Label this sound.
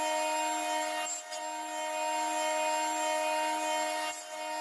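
table saw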